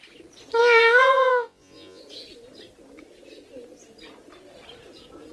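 Doves cooing softly over and over, broken about a second in by one loud, drawn-out animal call that lasts about a second.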